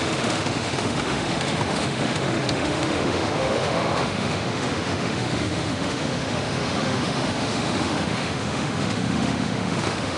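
Motorcycle engines running as a line of cruiser bikes rolls slowly past, with one engine revving up about two and a half to three and a half seconds in.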